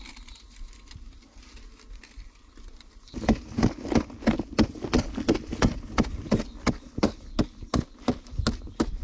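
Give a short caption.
A hoe chopping into hard clay soil.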